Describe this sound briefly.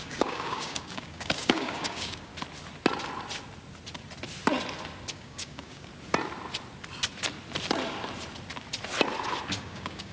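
Tennis rally in an indoor arena.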